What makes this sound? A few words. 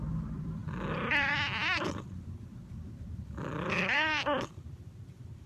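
cat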